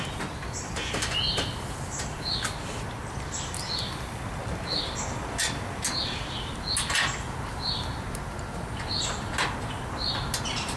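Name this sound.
bird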